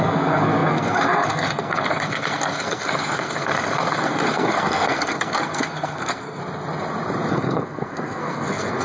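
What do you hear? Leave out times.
Car bodies being crushed and torn apart by excavators: sheet metal crunching and creaking with many irregular sharp cracks and snaps.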